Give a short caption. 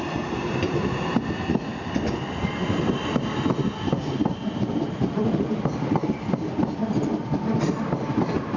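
Southeastern electric multiple-unit train accelerating past the platform: its traction motors whine in several pitches that rise together as it gathers speed.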